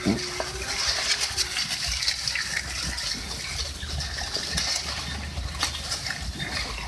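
Goats feeding from a trough of chopped dwarf elephant grass (odot): rustling of the cut leaves and crisp crunching as they pull mouthfuls and chew, in many quick irregular clicks.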